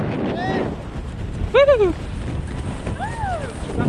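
Wind buffeting the microphone, with a person's short calls that rise and fall in pitch three times, the loudest about two seconds in.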